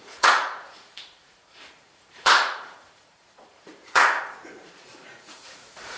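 Three single, sharp hand claps, about two seconds apart, each leaving a short echo in the room.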